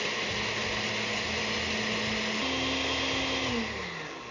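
Countertop blender running, pureeing roasted chiles and tomato into a sauce. Its motor pitch steps up about halfway through, then it is switched off and winds down near the end.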